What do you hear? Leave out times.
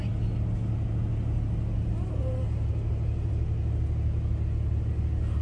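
Semi truck's engine and road noise heard inside the cab at highway speed: a loud, steady low drone, with faint voice-like sounds now and then.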